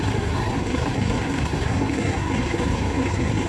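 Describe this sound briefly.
Engine of a tracked rice-hauling carrier running steadily under load as it climbs a steep embankment with a full load of paddy sacks.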